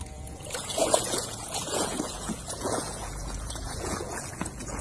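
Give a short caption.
Water trickling and sloshing, with scattered light knocks.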